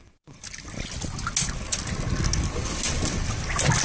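Steady low rumble of wind and water noise aboard a fishing boat at sea, with a few scattered small clicks and knocks. The sound cuts out briefly just after the start.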